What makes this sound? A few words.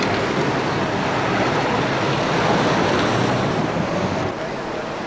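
traffic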